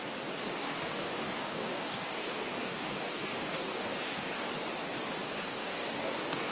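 Steady rushing noise of wind and surf on a sandy beach, with a couple of faint ticks.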